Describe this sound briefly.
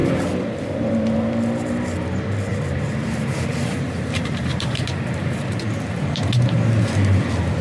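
Small foam paint roller rubbing and scraping faintly over a caravan's aluminium side panel, under a low background hum whose pitch wanders.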